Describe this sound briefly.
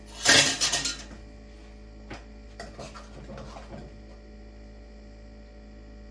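Metal serving spoon clinking and scraping against cooking pots and a plate as food is dished out: scattered clinks.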